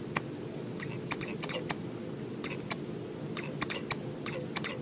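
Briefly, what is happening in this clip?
Scissors snipping repeatedly: quick runs of sharp, crisp cuts with short pauses between them, over a faint steady background noise.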